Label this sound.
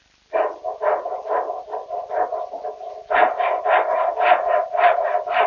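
hand saw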